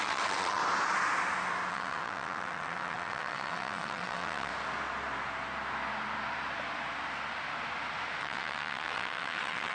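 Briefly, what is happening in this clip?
Four-engine Boeing 747 jet engines running as the jumbo rolls down a wet runway under power, throwing spray.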